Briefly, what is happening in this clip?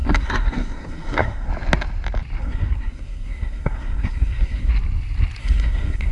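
Water rushing and splashing along the hull of a small wooden sailboat under sail, with heavy wind buffeting on the microphone.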